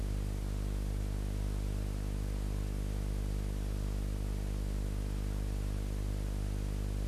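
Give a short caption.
Steady electrical hum with many overtones over a bed of even hiss, with no room sound at all: camcorder audio recorded with the microphone unplugged.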